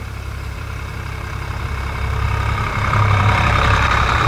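Tractor engine running while it pulls a tine weeder through the wheat, growing louder from about halfway in as it comes up and passes over.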